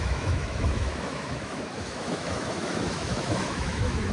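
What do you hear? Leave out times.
Small surf washing onto a sandy shore.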